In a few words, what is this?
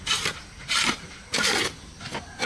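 scraping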